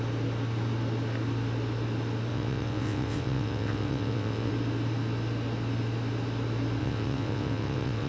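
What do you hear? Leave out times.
Steady electrical appliance hum: a strong low drone with an even hiss above it, unchanging throughout.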